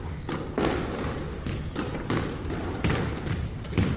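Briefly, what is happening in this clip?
Squash rallies: the ball struck by rackets and smacking off the court walls in sharp, irregular hits, with shoes squeaking on the hardwood floor.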